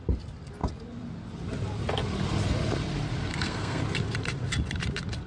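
Two sharp knocks on the bare steel stator of an electric motor, then a stiff brush scrubbing around its empty winding slots with rapid scratchy clicks, over a low steady rumble.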